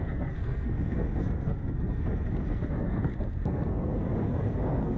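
Steady wind noise buffeting the microphone of a camera on a sailboat under way, with water rushing along the hull.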